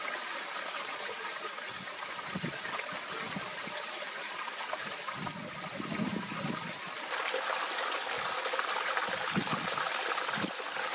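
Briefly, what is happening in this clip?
Shallow mountain stream at very low flow, trickling over rocks in a steady watery hiss. There are faint low bumps now and then.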